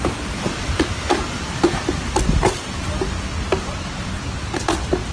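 Juggling cigar boxes clacking against each other: about fifteen sharp wooden knocks at uneven spacing, the loudest near the end.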